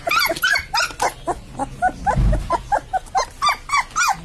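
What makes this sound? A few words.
puppy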